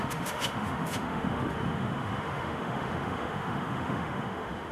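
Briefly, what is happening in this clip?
Outdoor tennis-court ambience.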